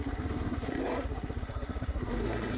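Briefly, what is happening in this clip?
Suzuki DR650's single-cylinder four-stroke engine running steadily as the dual-sport motorcycle rides along.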